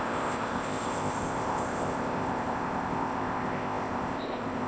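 Steady rushing noise of city street traffic, even in level throughout.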